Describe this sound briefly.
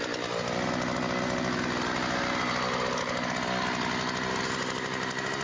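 A run of sharp cracks and snaps.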